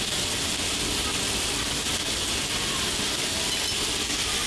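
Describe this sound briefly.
Food sizzling steadily on a hot iron sizzle plate under a pile of spaghetti, with a few light knocks.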